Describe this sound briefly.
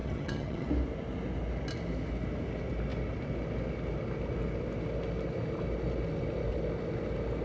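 Metal spatula stirring chicken curry in a steel wok, scraping and clinking against the pan with scattered sharp taps.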